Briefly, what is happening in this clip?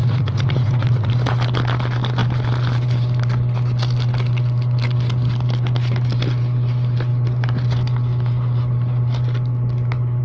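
Handmade paper blind-bag packets being handled and opened: paper crinkling and rustling.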